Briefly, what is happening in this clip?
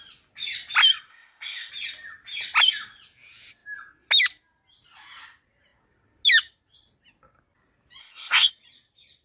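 Alexandrine parakeet chattering at its reflection in short rapid runs, with about a dozen sharp, loud single squawks spread through it and a couple of brief pauses.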